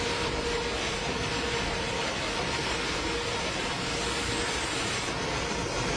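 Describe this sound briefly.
Toilet-roll and kitchen-towel converting line running: a loud, steady machine clatter with a constant hum.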